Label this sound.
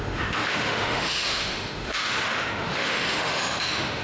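loom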